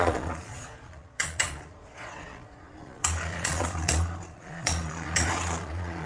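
Two metal-wheeled Beyblade spinning tops, Phantom Orion and Cosmic Pegasus, whirring in a plastic stadium. They clash with repeated sharp clacks, one or two in the first half and several in quick succession in the second half, as Cosmic Pegasus attacks.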